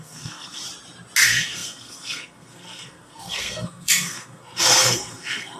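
Two sharp clicks about three seconds apart, each trailing off briefly in a bare room, with fainter rustling between: a temporary wall light switch being flipped while newly installed ceiling lights are tested.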